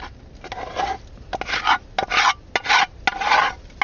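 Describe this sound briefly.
A slotted spatula scraping fried onion and carrot out of a metal frying pan into a pot, in a run of irregular scrapes.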